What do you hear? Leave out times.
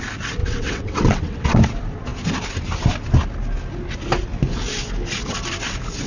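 Gloved hands wiping and handling a partly dismantled chainsaw.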